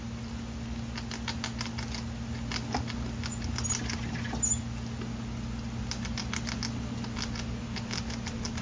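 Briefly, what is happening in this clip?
Baby degus scrabbling about on hay and plastic.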